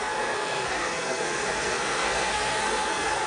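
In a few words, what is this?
blower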